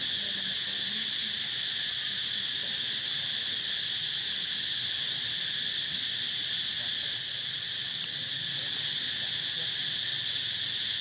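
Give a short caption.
Steady chorus of insects in forest: a continuous high-pitched drone that holds level without a break.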